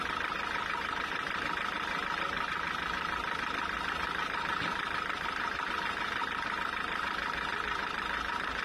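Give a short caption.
Home-made band sawmill running steadily without load, its blade spinning free with an even whine.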